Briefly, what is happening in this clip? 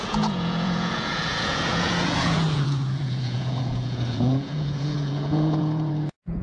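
Rally car's engine at high revs, changing gear several times as it comes down a gravel forest stage.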